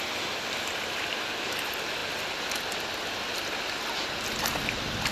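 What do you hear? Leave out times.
Shallow water lapping and splashing at a pebble shore, stirred by catfish moving near the surface.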